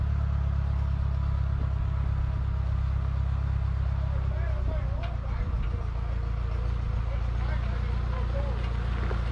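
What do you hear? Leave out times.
An old forklift's engine running under load while it lifts and carries a truck. The engine revs up and down.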